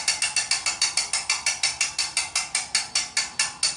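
Bicycle rear hub freewheel clicking, its pawls ticking quickly and evenly at about seven clicks a second.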